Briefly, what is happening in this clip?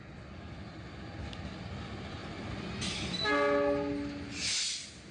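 A string of coupled KAI diesel locomotives running light past at close range.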